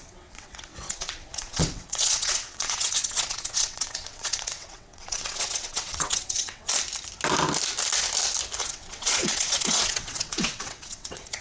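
Cellophane wrappers of football trading-card cello packs being torn open and crinkled by hand, in several bursts with a few sharp snaps.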